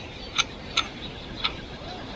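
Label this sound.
fishing tackle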